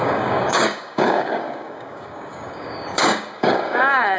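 Two shotgun shots from an over-under shotgun, about two and a half seconds apart, one at each clay target of a pair, both of which are hit. Each shot is followed about half a second later by a softer second crack that dies away.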